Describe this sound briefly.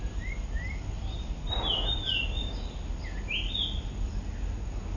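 Outdoor ambience of scattered short bird chirps over a steady high insect drone and a low rumble.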